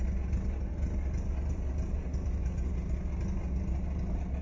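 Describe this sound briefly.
1954 Willys pickup's engine idling steadily with the hood open.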